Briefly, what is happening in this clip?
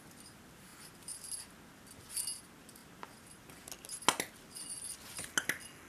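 Squeaker inside a plush fox dog toy squeaking as a Cairn terrier puppy chews it: a couple of short squeaks early.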